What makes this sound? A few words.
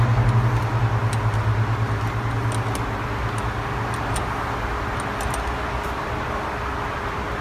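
hand tools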